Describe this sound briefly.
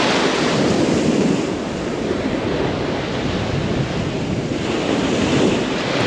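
Black Sea surf breaking and washing onto a sand-and-shell beach, swelling and fading several times, with wind buffeting the microphone.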